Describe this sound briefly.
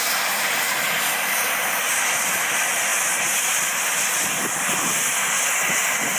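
US Coast Guard MH-60 Jayhawk helicopter's turbine engines running loudly and steadily on the ground during its pre-flight run-up.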